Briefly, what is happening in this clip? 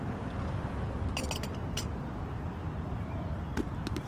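Café ambience, a low steady murmur.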